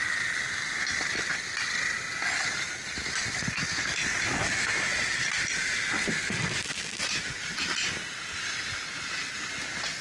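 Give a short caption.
Scattered knocks and clicks of the wooden toy track and train being handled.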